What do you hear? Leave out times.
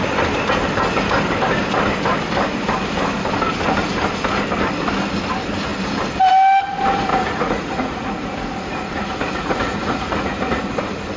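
Two steam locomotives double-heading a passenger train approach and pass with steady chuffing, growing louder as they near.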